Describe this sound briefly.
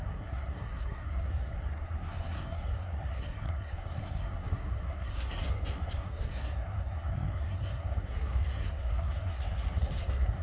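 A heavy freight train of loaded timber wagons, hauled by two locomotives, approaching.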